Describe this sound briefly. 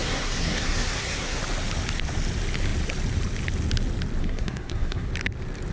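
Riding a 29-inch mountain bike with wind buffeting a handlebar-mounted action camera's microphone, over a steady rush of tyre and ride noise with scattered clicks and rattles.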